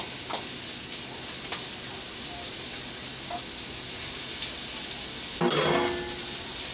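Onions and fresh mushrooms sizzling in a frying pan as they are stirred with a spatula, with a steady hiss and a few small clicks. About six seconds in, a brief, louder clatter of utensil against the pan.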